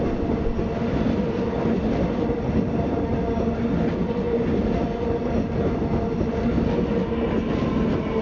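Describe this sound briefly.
X'Trapolis electric multiple unit running in over the points and slowing to a stop.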